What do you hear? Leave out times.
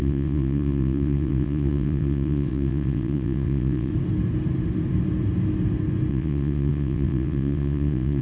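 Steady cabin hum of an Airbus A330-300 taxiing on the ground, engines at low power, with a constant low tone over the rumble.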